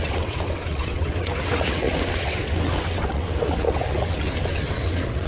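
Shallow creek water flowing fast over gravel, with a steady low rumble and a couple of sharper splashes, about two and four seconds in, as a hooked coho salmon thrashes at the surface.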